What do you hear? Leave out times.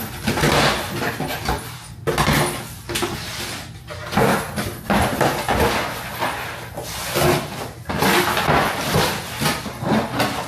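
Cardboard shipping boxes being handled and opened: irregular rustling and scraping, broken by several sharp knocks and bumps.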